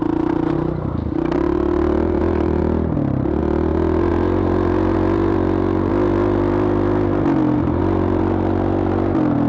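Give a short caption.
Trail motorcycle engine running steadily under throttle.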